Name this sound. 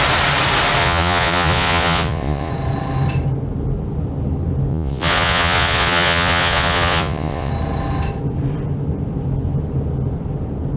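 airbrush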